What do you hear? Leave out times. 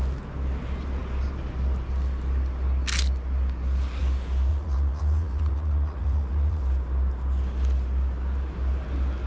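Gusty wind rumbling on the microphone.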